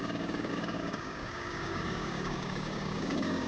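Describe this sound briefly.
Kawasaki KX 250 two-stroke dirt bike engine heard from on board, revving up and down through the gears, with the throttle chopped briefly several times.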